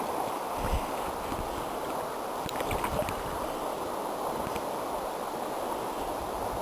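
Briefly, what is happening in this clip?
River water rushing and lapping around a boat drifting down the current.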